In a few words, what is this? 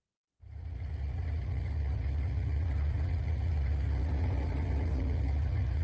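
truck engine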